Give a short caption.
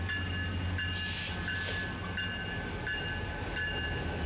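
Ferromex diesel freight train passing close by: the locomotive engine runs with a low rumble under the rolling of the cars.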